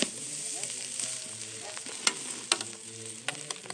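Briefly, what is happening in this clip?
Rice being stir-fried in a large wok: spatulas scrape and clack against the pan over a steady sizzle.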